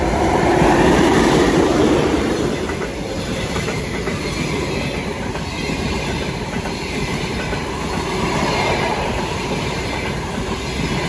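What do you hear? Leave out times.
An express passenger train hauled by an EP2K DC electric locomotive passing at speed.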